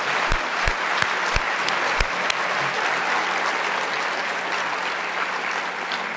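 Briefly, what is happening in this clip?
Audience applauding.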